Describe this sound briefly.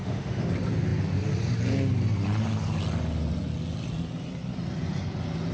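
A pack of four-cylinder street stock enduro race cars running laps on a dirt oval. Several engines overlap, revving up and falling back as the cars go through the turn and pass by.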